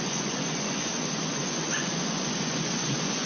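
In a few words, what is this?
birds and insects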